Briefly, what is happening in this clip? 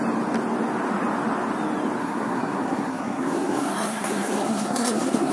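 Steady outdoor background noise.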